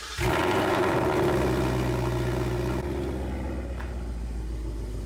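2019 Ford Mustang GT's 5.0-litre V8 starting up, flaring loudly as it catches, then easing down over a couple of seconds into a steady idle.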